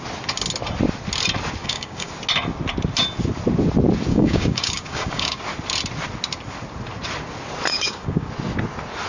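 Socket ratchet clicking in quick runs as the 17 mm brake caliper bracket bolts are worked loose, with some knocking of the tools against the bracket.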